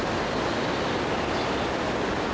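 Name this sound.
outdoor ambience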